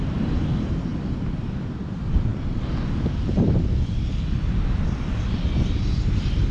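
Wind buffeting the microphone: a steady, rough low rumble that rises and falls slightly.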